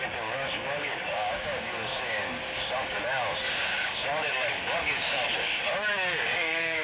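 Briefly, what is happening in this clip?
Radio receiver audio on the 27 MHz CB band: steady static hiss with weak, garbled voices of distant stations wavering under it, too distorted to make out.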